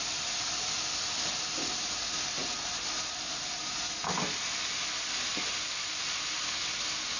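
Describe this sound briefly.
Ground pork sizzling as it fries in a hot nonstick frying pan.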